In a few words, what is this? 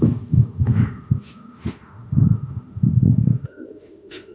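footsteps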